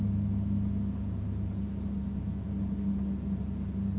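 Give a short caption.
Bald eagle calling.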